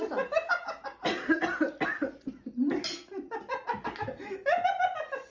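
People coughing and laughing while eating extra-spicy 3x noodles: coughing from the chilli burn, broken by bursts of laughter.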